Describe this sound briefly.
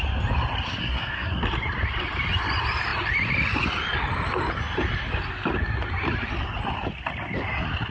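Traxxas Slash RC short-course trucks racing on a dirt track: a faint motor whine rising and falling as they accelerate and turn, tyres scrabbling on loose dirt, and scattered sharp knocks.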